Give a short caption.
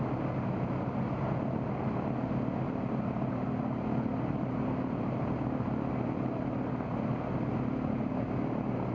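Ilyushin Il-14's right engine, a Shvetsov ASh-82T radial, running steadily in a ground run-up with its propeller turning. The run is a check after the oil cooler was replaced.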